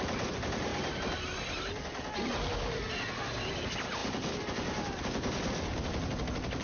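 Sustained automatic rifle fire, a dense rapid string of shots that keeps going without a break.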